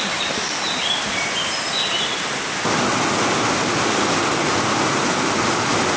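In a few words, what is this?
stream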